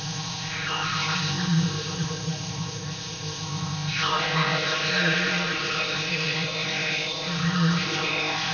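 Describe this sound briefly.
Tormach 440 CNC mill's spindle running as an end mill cuts aluminum: a steady hum with a stack of higher tones above it that swell and waver several times as the cut loads and unloads.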